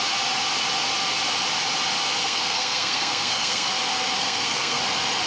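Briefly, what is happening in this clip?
Sawmill band saw running steadily as its blade rips lengthwise through a johar log: a continuous loud machine noise with a constant whine over hiss.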